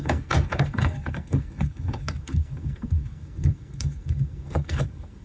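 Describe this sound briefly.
Small irregular clicks and taps of a hand screwdriver driving screws back into a laptop's bottom cover, with the tool and fingers knocking lightly on the panel.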